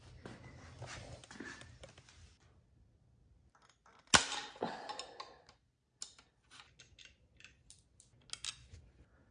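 Hand tools and small metal parts being handled during work on a motorcycle's front end. A rustle comes first, then one sharp clack about halfway through, the loudest sound, ringing briefly, followed by a string of lighter clicks and taps.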